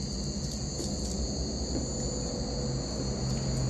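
Crickets chirping in a steady, continuous high-pitched trill.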